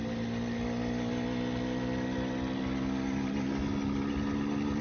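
Minsk motorcycle's two-stroke single-cylinder engine running hard and steadily under load in third gear, pulling strongly with no jerking.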